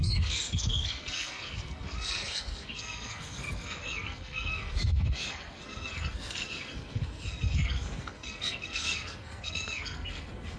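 Small birds chirping over and over in short arching calls, with a few low dull thumps, the loudest about five seconds in.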